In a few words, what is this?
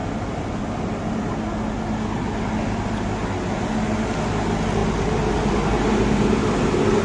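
train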